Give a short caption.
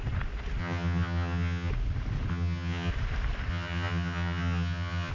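Wind buffeting the microphone with a steady low rumble, over the rolling crunch and rattle of mountain-bike tyres on a dry dirt singletrack.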